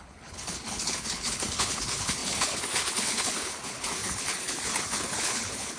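City street sound: indistinct voices of passers-by over a steady rushing background noise, growing louder about half a second in.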